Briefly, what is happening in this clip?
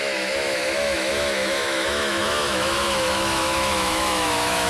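Modified 4x4 pulling truck's racing engine at full throttle through a pull.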